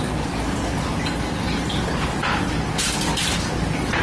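Chicken breasts being set down on a tinfoil-lined baking tray: a couple of sharp knocks and two brief crinkles of foil over a steady low hum.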